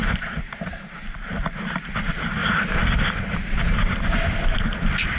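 Skis sliding and hissing through chopped-up powder snow on a steep descent, with wind rushing over the camera's microphone. A few sharp clicks about four and a half seconds in.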